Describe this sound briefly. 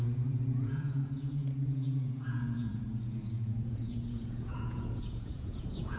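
Small birds chirping in quick, repeated short calls over a steady low drone.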